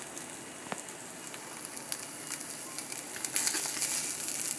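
Slices of liverwurst sizzling in a frying pan over medium heat: a steady hiss with scattered crackling pops. It grows louder about three and a half seconds in.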